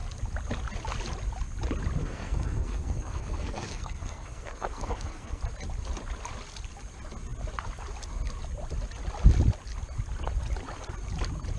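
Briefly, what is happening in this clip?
Kayak paddle strokes: the blade dipping and splashing in the water, with drips and a few louder sharp splashes or knocks scattered through. Under it runs a low rumble of wind on the microphone.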